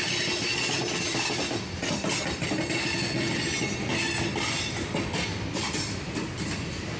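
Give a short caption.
Train cars rolling past: a steady rumble of wheels on rail with clickety-clack over the rail joints, and now and then a high wheel squeal.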